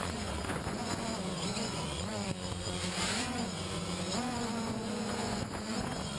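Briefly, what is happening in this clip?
DJI Phantom quadcopter's motors and propellers running, heard loud and close from the camera on the drone itself. The hum wavers up and down in pitch as the motors keep changing speed.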